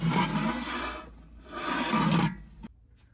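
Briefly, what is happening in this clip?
Metal ladle scraping around inside an aluminium cooking pot in three rough strokes.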